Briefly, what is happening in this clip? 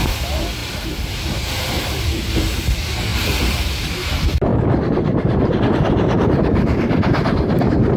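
Steam hissing in pulses around a steam-hauled railway carriage on the move.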